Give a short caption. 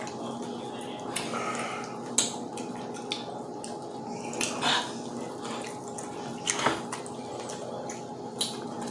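Close-up eating sounds from fried chicken: irregular wet clicks of chewing and lip smacking, with fingers pulling at the meat, over a steady background hum.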